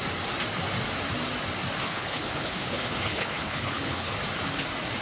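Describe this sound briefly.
Steady rush of water from a small waterfall pouring over rocks.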